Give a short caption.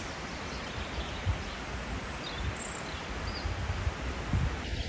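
Outdoor ambience.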